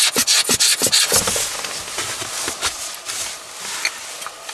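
Hand-squeezed rocket air blower puffing air into a camera body to blow dust off the image sensor: a quick run of short puffs, about five a second, over the first second and a half, then only faint handling.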